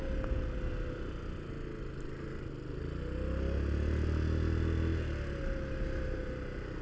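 1985 Honda Elite 150 Deluxe scooter's 150cc single-cylinder engine running while riding, the revs rising about two and a half seconds in and easing off a couple of seconds later, over a steady rush of wind and road noise.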